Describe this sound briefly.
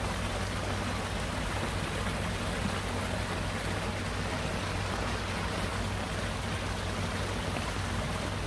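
Heavy rain falling steadily on flooded ground: a dense, even hiss that stays at the same level throughout.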